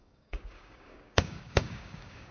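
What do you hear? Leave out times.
Extra-large starmine, a rapid-fire barrage of aerial firework shells.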